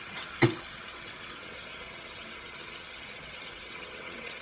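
Bathroom sink tap running steadily into the basin, with one sharp knock about half a second in.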